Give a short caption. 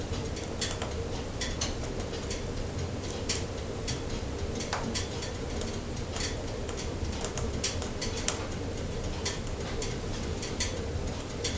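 Wood fire crackling inside a wood-burning stove.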